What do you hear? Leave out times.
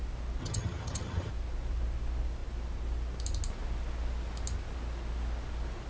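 Computer mouse button clicking.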